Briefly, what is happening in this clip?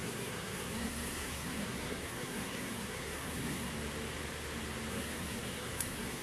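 Steady low hum and hiss of room tone inside the trailer.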